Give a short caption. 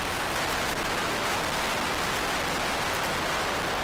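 Loud, steady wind buffeting the microphone of a camera mounted low beside a moving motorcycle's wheel, mixed with engine and road noise at speed.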